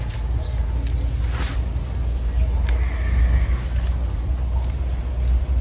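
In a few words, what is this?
bird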